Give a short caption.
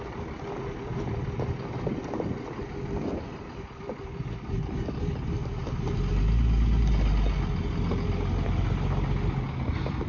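2005 Dodge Ram 3500 dually's Cummins turbo-diesel engine running as the truck is driven.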